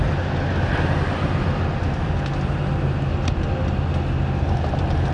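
Steady engine drone and road noise heard from inside a moving tour bus, with a few faint clicks and rattles.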